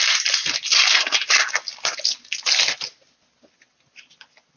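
Foil trading-card pack wrapper being torn open and crinkled in the hands, a run of sharp crackles that stops about three seconds in.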